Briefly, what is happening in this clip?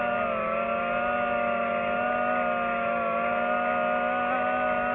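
DJI FPV drone's motors and propellers buzzing at a near-steady pitch with slight wavers, the drone holding fairly even throttle.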